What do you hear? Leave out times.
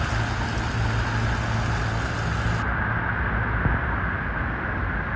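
Large coach bus moving slowly on wet pavement: a steady low engine hum under a broad hiss.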